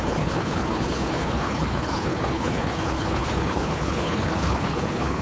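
Steady low outdoor rumble with a faint continuous hum underneath and no distinct events.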